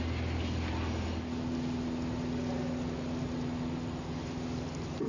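Steady machine drone, engine-like. Its held hum changes pitch about a second in. A short, louder sound comes near the end.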